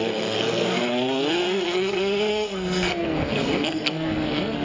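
65cc two-stroke motocross bike engine, heard from on board at full race pace. The pitch climbs steadily, drops off sharply about three seconds in as the throttle is eased, then picks up again, with wind rush over it.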